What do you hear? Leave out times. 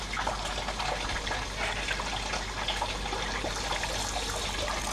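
Water from a garden hose spraying and splashing onto a painted steel panel, rinsing off caustic soda paint stripper, with water trickling down.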